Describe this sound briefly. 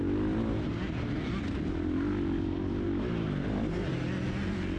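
KTM 450 SX-F's single-cylinder four-stroke engine revving hard and backing off over and over, its pitch climbing and dropping as the bike is ridden around a dirt motocross track, heard close up from a camera on the bike.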